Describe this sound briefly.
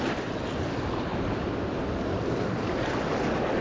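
Sea surf washing against rocks, rising and falling in slow swells, with wind buffeting the microphone.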